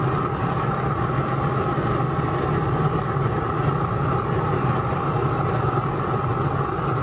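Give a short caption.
Waste-oil burner with a forced-air blower firing into a brick-lined steel-drum furnace: a loud, steady rush of flame and blower with a constant hum running through it, the furnace at full melting heat.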